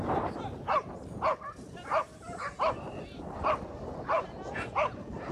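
A dog barking over and over, about eight barks at an even pace of roughly three every two seconds, starting about a second in.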